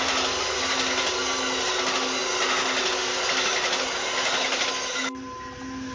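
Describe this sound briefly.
Amtrak passenger train passing close by at speed: a loud, steady rush and rumble of the coaches' wheels on the rails.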